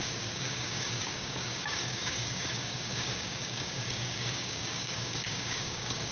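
Riced cauliflower and cream cheese sizzling steadily in a hot skillet while a silicone spatula stirs and breaks them up, with a few light clicks.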